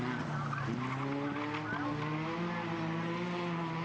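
Racing car engines running, one revving up about a second in and then holding steady, with tyres skidding as a car spins out on the track.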